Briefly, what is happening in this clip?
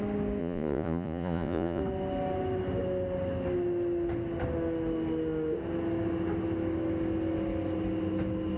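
Onboard running sound of a Kintetsu 5200 series motor car: the traction motor and gear whine falls slowly in pitch as the train slows, over the rumble of wheels on rail with clicks at the rail joints.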